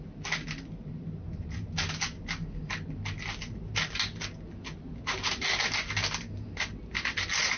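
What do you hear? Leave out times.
QiYi smart 3x3 speed cube being turned fast by hand: rapid runs of plastic clicking and clacking from finger-trick turns, with short pauses between runs.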